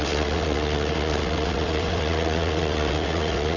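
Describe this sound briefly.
WAP7 three-phase electric locomotive standing at a halt, giving a steady low hum and growl with a constant mid-pitched tone held over it.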